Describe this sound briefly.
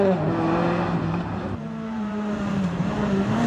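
Toyota Celica's four-cylinder engine driven hard round a course, its pitch climbing and falling again and again as the car accelerates, shifts and slows for corners.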